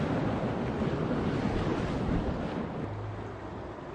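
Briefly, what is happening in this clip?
Rushing, churning river water around the bow of an inflatable kayak running a riffle over a block ramp, with wind noise on the microphone.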